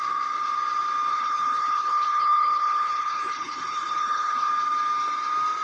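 A Hornby HM7000 sound decoder in a Dapol Class 73 model locomotive plays its diesel-mode running sound through the model's small speaker. It is a steady high-pitched whine over a running noise, edging up in pitch near the end.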